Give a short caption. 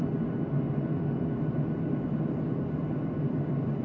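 Steady drone inside a jet airliner's cabin at cruise: an even, low rush of engine and airflow noise with a few faint humming tones over it.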